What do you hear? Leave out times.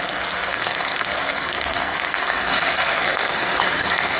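Battered brinjal slices frying in hot oil in a nonstick pan.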